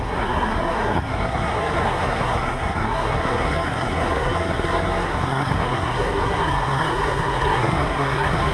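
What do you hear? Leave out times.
AVO-turbocharged Scion FR-S's 2.0-litre flat-four engine running at a steady cruise, with wind and road noise over it. The engine note holds level.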